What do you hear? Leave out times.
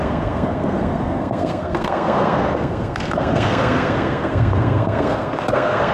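Skateboard wheels rolling on smooth concrete, broken by repeated sharp pops and clacks as the board is popped and landed, over and over, in nose manual nollie flips out.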